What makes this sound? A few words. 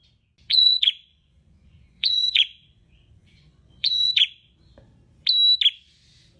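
songbird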